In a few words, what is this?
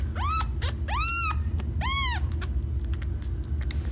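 kitten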